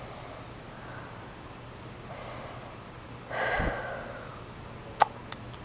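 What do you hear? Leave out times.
A quiet room with a faint low hum.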